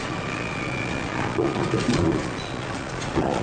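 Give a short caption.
A Border Collie and a cat wrestling on a wooden floor.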